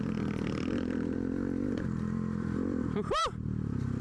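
Motorcycle engine running on a dirt trail ride, its pitch wavering with the throttle. About three seconds in, a brief high squeal rises and falls.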